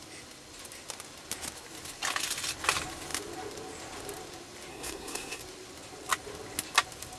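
Hands handling a 3D-printed plastic quadcopter frame and its ESC wiring: scattered small clicks, taps and rustles, with a longer rustle about two and a half seconds in and two sharp clicks near the end.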